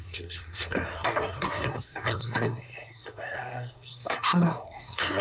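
Plastic motor-oil jugs being picked up and set down on a wooden pallet: a run of short knocks and clunks, the loudest about four and a half seconds in, over a low steady hum.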